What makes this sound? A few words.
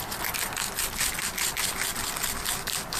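rabbit chewing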